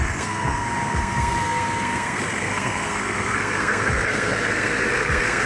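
Engine of a laden Mitsubishi pickup truck running as it drives slowly past, with low rumbles and thumps, getting louder about three and a half seconds in as it comes alongside.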